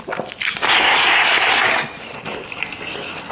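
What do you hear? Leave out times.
Close-up eating of braised pork belly and rice with chopsticks from a ceramic bowl.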